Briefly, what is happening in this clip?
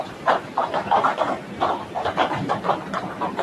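Several people skipping jump rope on foam mats.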